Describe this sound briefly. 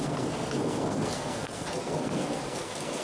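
Steady rain falling.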